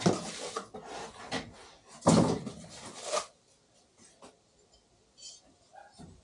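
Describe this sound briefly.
Packaging being rummaged through and pulled apart while engine parts are unboxed.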